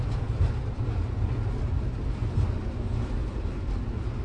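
Running noise inside the cab of an Indian Railways WAP-4 electric locomotive travelling at speed: a steady low rumble with a wide, even noise of wheels on rail.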